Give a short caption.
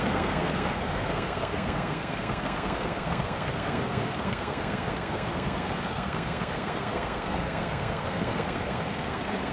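Shallow creek water running steadily, an even rushing noise.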